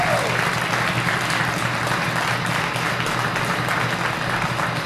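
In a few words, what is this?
applause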